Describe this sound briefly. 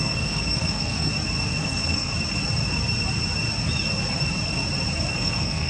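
Insects droning in one unbroken, steady high-pitched whine over a steady low rumble.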